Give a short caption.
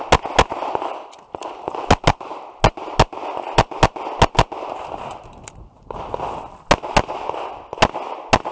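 Tanfoglio Stock 2 pistol firing fast pairs and strings of shots, each with a short echo, broken by short pauses and two brief silent gaps.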